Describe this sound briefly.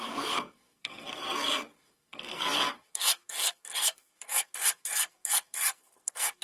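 Steel blade of a Japanese deba knife being hand-polished, scraped back and forth across a wrapped abrasive board in repeated rasping strokes.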